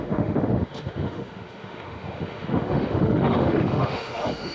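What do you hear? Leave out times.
Indistinct chatter of people nearby over a steady background of engine noise.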